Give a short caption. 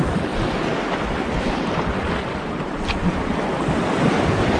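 Small sea waves washing in over a rocky shoreline, rising and falling in about five surges.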